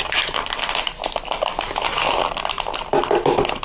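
Paper packaging of Jiffy corn muffin mix crinkling and rustling as the dry mix is poured from the box into a glass mixing bowl, with scattered light taps.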